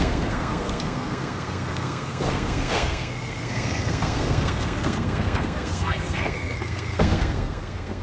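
War-film battle sound: a motorcycle engine running under shellfire. A falling whistle is followed by an explosion about two and a half seconds in, and again about six and a half seconds in.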